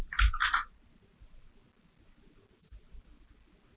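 Computer mouse clicking: a quick run of four or five clicks in the first second, then a single click about three seconds in.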